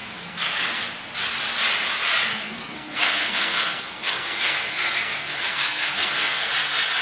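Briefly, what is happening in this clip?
A plastic broom sweeping a bare concrete floor.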